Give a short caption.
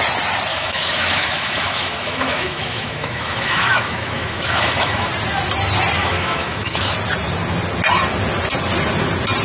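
Long metal spoon mixing spiced mutton pieces and grated papaya in an aluminium kadai.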